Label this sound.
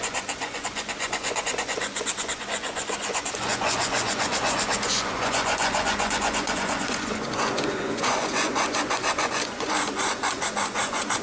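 pencil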